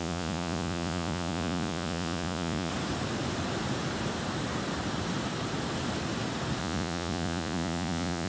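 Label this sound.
waterfall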